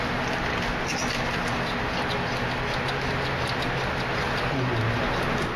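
Steady background hiss with a few faint, scattered clicks and light metal-on-metal handling from a front wheel hub and brake rotor.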